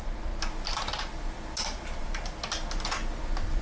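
Typing on a computer keyboard: a run of irregular single keystrokes.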